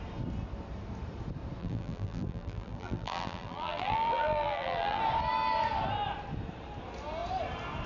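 A sharp pop about three seconds in, as the pitch lands in the catcher's mitt, followed by two seconds of loud, drawn-out shouts from players, over a steady ballpark background.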